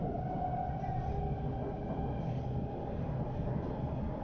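SMRT C151 metro train running on elevated track, heard from inside the car: a steady rumble of wheels on rail with a whine holding at one pitch, and a fainter higher tone that creeps upward about a second in.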